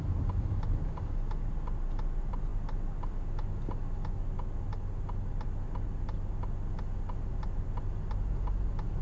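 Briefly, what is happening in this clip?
Car cabin noise while driving: steady engine and tyre rumble, with faint regular ticking through much of it.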